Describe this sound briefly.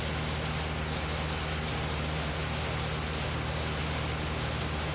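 Large diesel farm machinery engine running steadily, with a constant low hum under a wide rushing noise.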